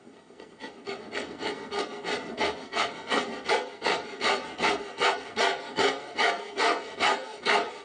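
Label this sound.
hand saw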